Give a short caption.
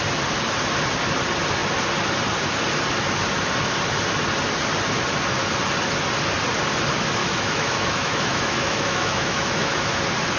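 Vertical ring die wood pellet mills (XGJ560, 132 kW) running under load and turning out pellets: a loud, steady, dense mechanical noise with a faint steady tone in it.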